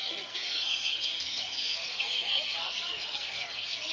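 Many caged oriental magpie-robins (kacer) singing at once in a contest, a dense, steady chorus of overlapping whistles and trills.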